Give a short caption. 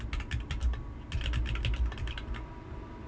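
Typing on a BM43 40% mechanical keyboard fitted with Ms Piggy switches.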